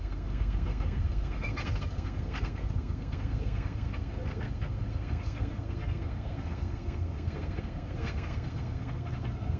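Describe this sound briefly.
City bus in motion, heard from inside the cabin: a steady low engine and road rumble, with scattered rattles and clicks from the bodywork.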